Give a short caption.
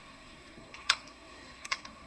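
Turntable parts being handled and fitted by hand.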